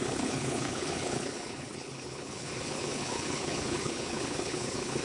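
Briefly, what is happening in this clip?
A steady low mechanical drone with a hiss over it, like an engine running.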